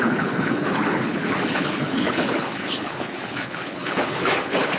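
Hotteok frying in shallow hot oil on a griddle: a steady sizzle with crackling, broken by a few short sharp ticks.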